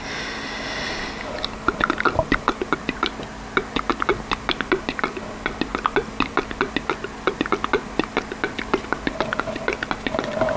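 Close-miked ASMR mouth sounds: quick, sharp wet clicks of tongue and lips, several a second, starting about one and a half seconds in and running on with a brief pause.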